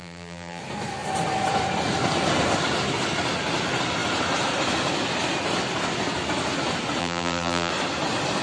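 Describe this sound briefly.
Freight train of open wagons passing over a level crossing at speed.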